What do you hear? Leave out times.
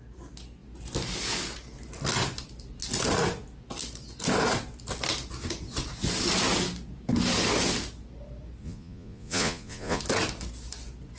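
Packing tape on a cardboard box being slit and torn away, with irregular rips, scrapes and knocks of the cardboard being handled.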